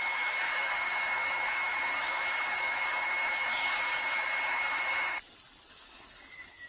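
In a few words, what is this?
noise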